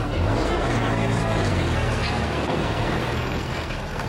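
Military truck engine running, rising in pitch about half a second in as the truck pulls away, with the voices of a crowd.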